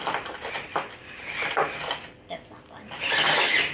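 Barrage RC rock crawler working over loose rocks on a plywood board: a few sharp clicks and clacks of tyres and chassis on stone, then a louder stretch of scraping and rattling near the end as it climbs a rock.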